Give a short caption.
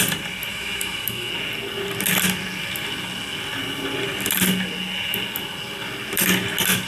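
Plastic marble-run machine at work.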